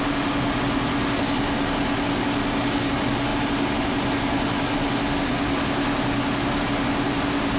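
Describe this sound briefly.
Steady background hum: a constant low drone holding one steady tone over an even hiss, with no change throughout.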